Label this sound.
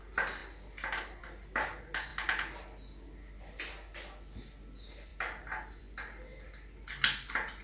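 kitchen utensils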